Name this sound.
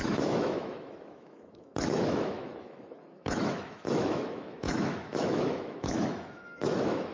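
fireworks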